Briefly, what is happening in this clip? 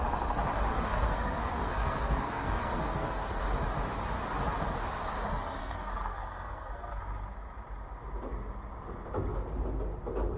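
TCDD HT65000 high-speed electric trainset passing at about 108 km/h.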